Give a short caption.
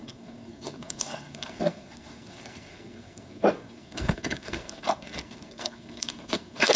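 Slime being squeezed, folded and stretched by hand, giving sticky crackling pops and snaps.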